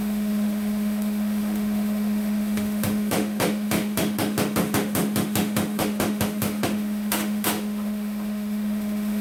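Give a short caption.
Sheet-metal work on a Jeep Wrangler's steel patch panel over a steady low hum.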